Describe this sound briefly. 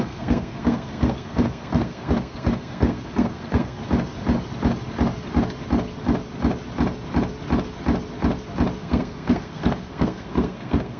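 Sheet-metal stamping press running continuously.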